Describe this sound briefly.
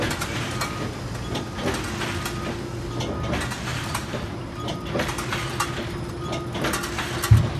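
1978 Bobst SP 1260 E flatbed platen die cutter running in production.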